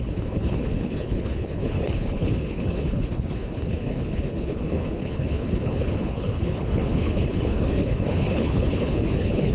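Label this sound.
wind noise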